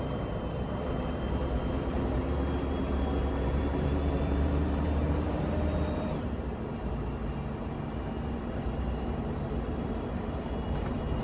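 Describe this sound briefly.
Mercedes-Benz O405NH bus heard from inside the saloon while under way.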